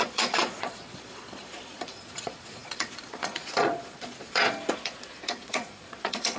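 A nut being worked onto a bolt on a steel bracket with a hand tool: irregular sharp metal clicks in short clusters, the busiest near the end.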